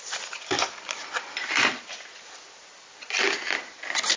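Stiff plastic fender panel being handled and turned over, giving a handful of short scrapes and knocks, the loudest about three and a half seconds in.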